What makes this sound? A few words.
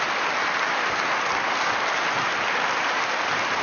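applause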